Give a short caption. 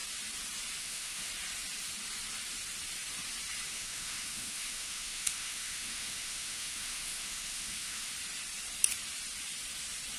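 Steady hiss with a few sharp metal clicks from a Leatherman Surge multitool being handled.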